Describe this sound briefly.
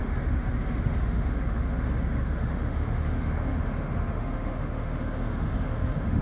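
1992 Ford F700 bucket truck's engine idling.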